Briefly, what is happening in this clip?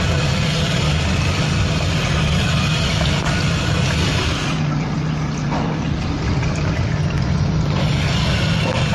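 Water running into a washbasin and draining down through its chrome bottle trap, a steady rush over a low hum.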